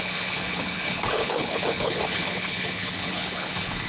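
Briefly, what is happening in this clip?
Handling noises in a parked Cessna 172's cabin before engine start.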